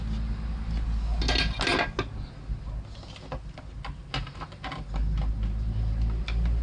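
Small plastic and circuit-board parts of a mini radio being handled and fitted into its housing: a quick run of clicks and knocks about one and a half seconds in, then scattered lighter clicks, over a steady low hum.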